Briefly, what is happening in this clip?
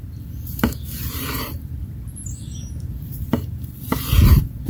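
Large knife slicing a grilled New York strip steak on a wooden cutting board: rasping sawing strokes through the seared crust and several sharp knocks of the blade on the board.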